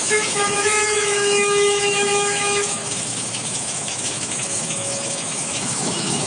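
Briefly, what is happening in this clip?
Heavy rain falling steadily, a constant hiss. Vehicle horns honk from traffic below.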